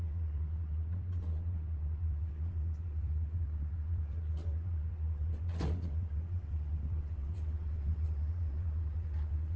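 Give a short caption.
Amtrak passenger train standing at the platform, its equipment idling with a steady low hum.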